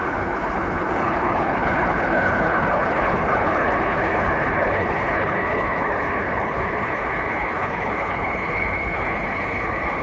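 Jet airliner engines running: a steady roar with a high whine that rises slowly in pitch throughout.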